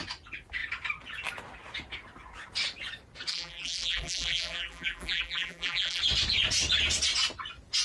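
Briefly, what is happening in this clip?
Young cockatiels moving about on sand and shells: scattered scratchy rustles and clicks.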